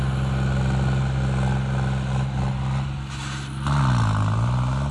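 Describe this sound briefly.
John Deere tractor diesel engines revving hard under load, their pitch rising and falling again and again as two hitched tractors pull against each other in a tug-of-war. The sound changes abruptly several times.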